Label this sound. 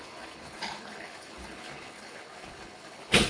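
knock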